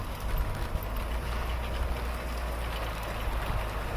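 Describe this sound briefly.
Grimme potato harvester and tractors running steadily, with a continuous rain-like patter of potatoes and soil tumbling off the elevator through the hopper into a wooden bulk box, over a constant low engine rumble.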